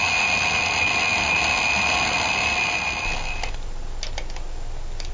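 Alarm clock ringing steadily, then cutting off suddenly about three seconds in. A few faint clicks follow over a low hum.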